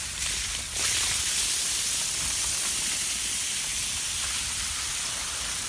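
A steady high hiss comes in suddenly about a second in and holds, slowly easing off.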